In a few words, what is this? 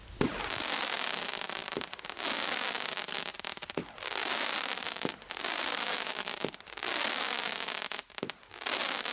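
fireworks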